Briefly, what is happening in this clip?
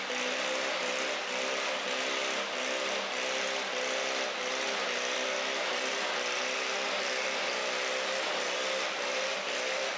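Stock garden tractor's engine running hard under load as it drags a weighted stoneboat sled across a dirt floor. The note stays steady, with a slight waver in pitch.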